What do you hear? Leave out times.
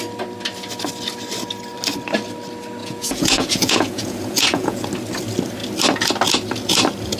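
Kitchen knife cutting an apple into chunks on a wooden cutting board.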